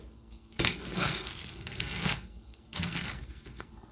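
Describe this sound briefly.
Small resin diamond-painting drills rattling and clattering in a plastic tray as it is shaken.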